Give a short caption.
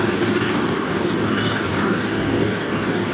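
A BNSF double-stack intermodal train rolling past.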